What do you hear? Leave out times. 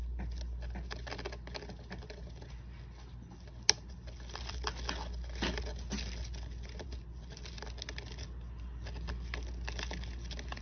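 Dwarf hamster gnawing on a wooden stick: a long run of small dry crunching clicks and scratches.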